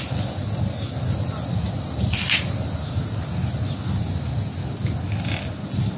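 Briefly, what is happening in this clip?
Steady high-pitched chorus of insects, with a low hum beneath it and a few faint clicks.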